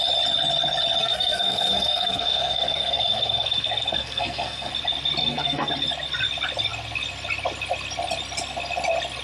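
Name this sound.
band sawmill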